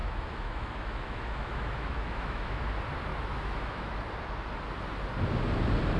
cologne, deutz, opladener str, durchfahrt an lanxess arena
fahrzeugtunnel an und unter der neu benannten kölner arena, morgens, zwei ampelphasen
soundmap nrw: social ambiences/ listen to the people - in & outdoor nearfield recordings
29 December, 21:44